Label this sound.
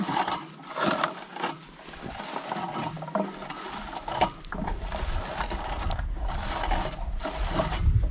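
wind noise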